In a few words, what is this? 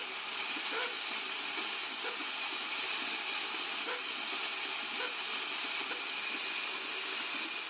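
RC car motor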